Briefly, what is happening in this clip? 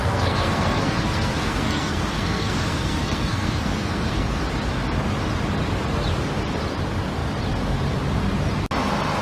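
Street traffic.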